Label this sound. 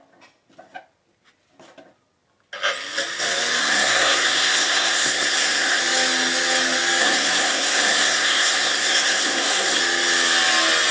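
angle grinder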